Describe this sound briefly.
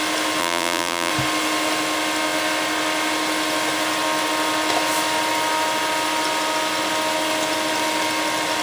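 Homemade induction heater running under load with a steel can of heating water on its coil: a steady hum with several fixed pitches over an even hiss.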